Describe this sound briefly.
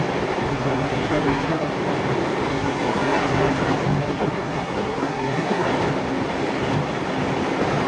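Steady running noise of a heritage passenger train heard from an open carriage window, its wheels rolling on the rails.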